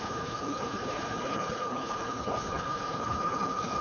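R32 subway train running along the track: a steady rumble of wheels and running gear with a steady high whine over it.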